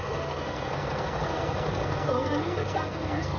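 Brother electric sewing machine running steadily, its needle stitching a zigzag stitch through denim with a fast, even clatter over the motor's hum. A voice is heard behind it in the second half.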